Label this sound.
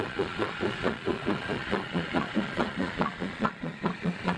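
steam train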